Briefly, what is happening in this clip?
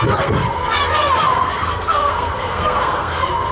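A large flock of gulls calling, with many short cries overlapping all the time.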